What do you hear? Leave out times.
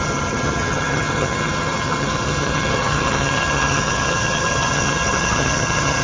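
Steady electrical hum from running ultrasonic test equipment.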